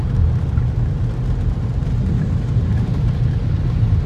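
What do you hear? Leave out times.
Car interior noise: a steady low rumble of engine and road heard inside the cabin while moving slowly in traffic.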